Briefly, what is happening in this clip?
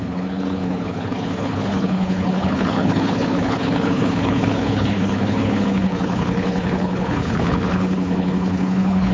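Tatra 805's air-cooled V8 engine working through an off-road trial section, its revs rising and falling as the driver works the throttle.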